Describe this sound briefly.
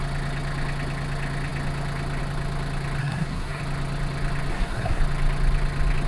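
Small tractor engine running steadily at a constant speed.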